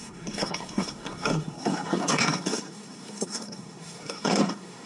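Junk being loaded into a car's back seat among full garbage bags and bottles: a run of irregular rustles and knocks, loudest about two and a half seconds in, with another sharp knock near the end.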